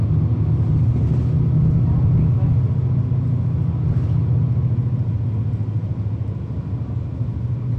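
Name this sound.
bus engine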